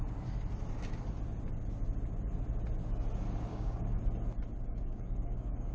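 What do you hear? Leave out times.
Steady wind and road rumble on a microphone mounted outside a moving truck's windshield.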